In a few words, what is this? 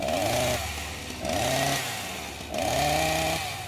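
chainsaw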